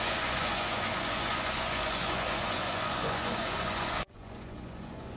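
Rabbit pieces frying in a hot pan, with soy sauce poured in; a steady sizzle that cuts off suddenly about four seconds in, leaving a much quieter hiss.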